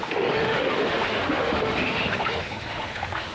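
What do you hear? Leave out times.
Water splashing and sloshing as a crowded herd of African elephants drinks at a river's edge, with many small splashes and knocks.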